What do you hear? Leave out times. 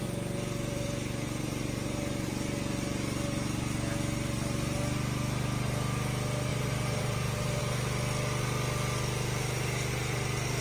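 Motor of a mobile calf milk-feeding trailer running steadily as milk is pumped through the hose into the trough, a low even hum.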